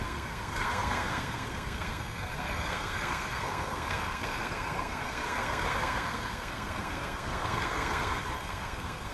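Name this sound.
surf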